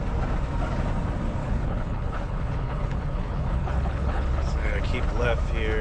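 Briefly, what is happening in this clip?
Steady low drone of a Kenworth T680 semi truck's engine and road noise, heard from inside the cab while cruising at highway speed.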